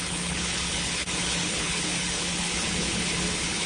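Steady hiss with a steady low hum underneath: background room noise, with no distinct event.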